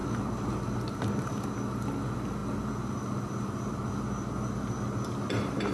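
A pot of lentil and purslane stew simmering on the stove under a steady low hum. Two short knocks come near the end.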